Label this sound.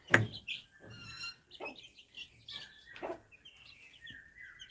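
chicken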